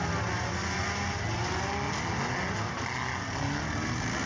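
Many compact four-cylinder demolition derby cars running at once, their engines revving and falling back in a loud, steady tangle of pitches.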